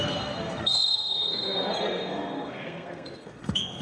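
Basketball game in a gym: a referee's whistle sounds about a second in, one steady high blast lasting over a second, over sneaker squeaks, ball bounces and players' voices echoing in the hall.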